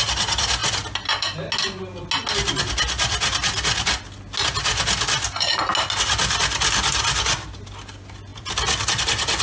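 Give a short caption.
Peeled cucumber grated on a flat stainless-steel hand grater over a plate.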